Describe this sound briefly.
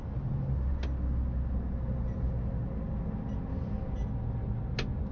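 Inside a lorry cab on the move: the diesel engine's steady low drone mixed with road noise, with a few sharp clicks.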